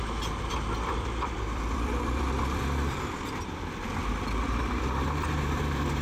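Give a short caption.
Heavy earthmoving machinery's diesel engine running under load.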